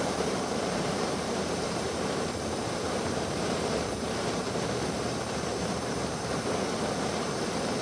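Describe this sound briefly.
Handheld blowtorch flame burning with a steady hiss, heating a screwdriver's metal shaft so that it can be bent.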